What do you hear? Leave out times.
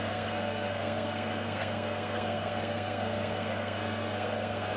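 HP DeskJet 4120e's automatic document feeder running, drawing pages through the scanner.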